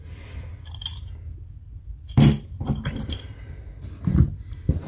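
Scattered light metal clinks and knocks as the parts of a disassembled chainsaw are handled on a workbench, with one sharp knock about two and a half seconds in.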